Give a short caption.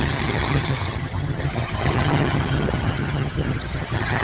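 Wind buffeting the microphone over small waves washing onto a sandy beach.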